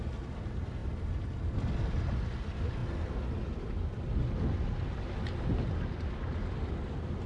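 Sportfishing boat's engine running underway, a steady low rumble, with wind buffeting the microphone and water noise from the sea.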